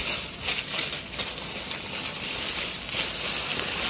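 Thin plastic shopping bag rustling and crinkling as a hand rummages through it, with a steady run of crackly rustles.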